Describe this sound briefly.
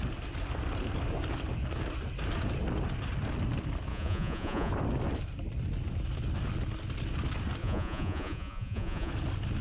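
Wind buffeting an action camera's microphone during a mountain bike ride down a dirt trail, with steady tyre-on-dirt noise and frequent knocks and rattles from the bike over bumps.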